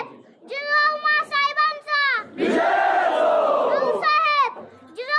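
A single high voice chants a drawn-out ceremonial garad call that falls in pitch at its end. About two and a half seconds in, a crowd answers with a mass shout lasting about a second and a half, then the lone voice calls again twice.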